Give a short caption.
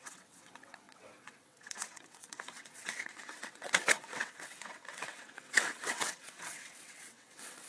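Plastic shrink wrap being torn and peeled off a DVD case, crinkling and crackling, with scattered sharp snaps.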